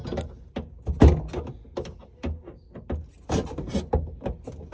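Irregular knocks, clunks and clicks of pliers and lines being worked and tugged against the cabinet under a sink. The loudest knock comes a little over a second in.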